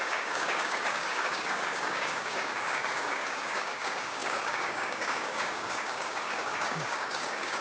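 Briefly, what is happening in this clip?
Applause from the members of a parliamentary chamber, many hands clapping.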